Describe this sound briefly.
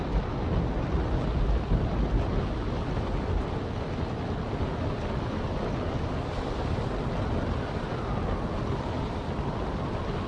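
Storm at sea: a steady roar of strong wind and breaking surf.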